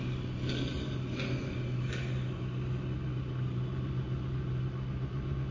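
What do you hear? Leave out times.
Kawasaki ZX-10RR's inline-four engine running at low, steady revs as the bike rolls slowly down the pit lane.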